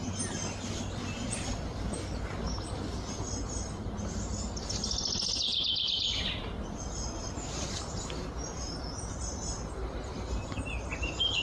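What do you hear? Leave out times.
Birds chirping and calling.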